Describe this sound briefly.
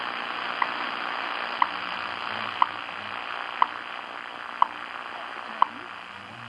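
WWV time signal received on a shortwave radio at 10 MHz.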